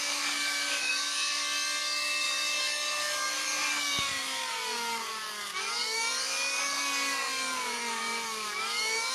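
Electric hand planer motor running at speed with its worn old blade, the whine dipping in pitch several times as it is pushed across a wooden plank under load and recovering between passes.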